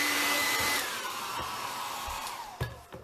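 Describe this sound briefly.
Hair dryer blowing with a steady whine, warming a tablet's screen edge to soften the adhesive.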